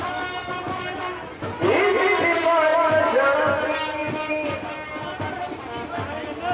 Soundscapes > Urban
India Bride (corteo starting)
Sound recorded in India that explores the loudness produced by human activity, machines and environments on cities such as New Delhi, Mumbay and Varanasi.